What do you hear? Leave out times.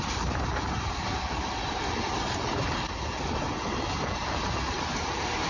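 Diesel engines of silage-chopping machinery running close by, a steady noise.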